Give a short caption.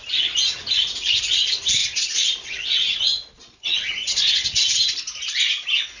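A flock of budgerigars chattering and chirping continuously, a dense mix of rapid high warbles and clicks with a few short lulls.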